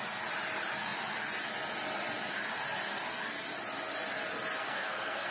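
Deerma DX118C corded stick vacuum cleaner running steadily: a loud rush of air with a high motor whine, cutting off suddenly at the end.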